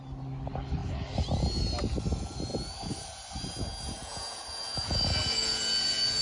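Motor and propeller of a Multiplex Tommy Jr. radio-controlled model biplane whining as it flies past. The pitch rises about a second in, holds high, and starts to fall near the end. Wind buffets the microphone throughout.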